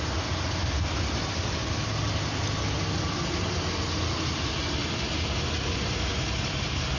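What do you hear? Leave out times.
Ford Transit van's engine idling steadily.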